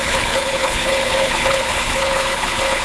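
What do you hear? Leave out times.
Car's electric radiator cooling fan running with a steady whine and hum, one tone wavering up and down in level. The excessive noise is the sign of a damaged fan motor.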